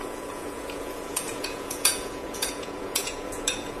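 Metal spoon scraping thick masala paste out of a glass bowl, giving a string of short, irregular clinks against the glass, over a faint steady hum.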